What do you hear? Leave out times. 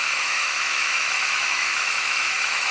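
Small handheld cordless power tool running steadily at high speed while working in an oval hole in the pickup's steel frame rail.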